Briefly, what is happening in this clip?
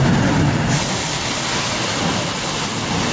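Steady hissing sizzle from food burning on a hot teppanyaki griddle, with flames rising off it.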